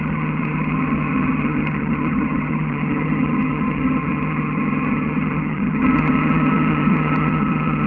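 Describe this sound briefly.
BMW GS Adventure's boxer-twin engine running under way, mixed with road and wind noise.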